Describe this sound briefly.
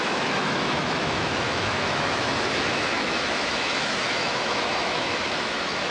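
Boeing 747SP's four jet engines running at low taxi power as the airliner rolls past.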